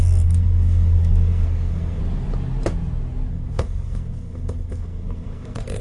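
Fingers handling a smartphone's battery adhesive pull tab and its open frame: light rustling and scraping, with two sharp clicks about two and a half and three and a half seconds in, over a low steady hum.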